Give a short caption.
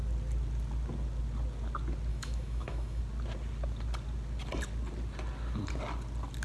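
Chewing and crunching on a hard-fried taco shell, with sharp crunches scattered through; the shells were fried too hard.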